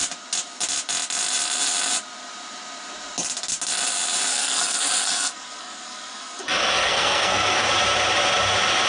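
Arc welding on steel: the arc crackles in a few short bursts, then in one longer weld of about two seconds. About six seconds in, a band saw starts cutting through a steel round bar with a loud, steady cutting noise.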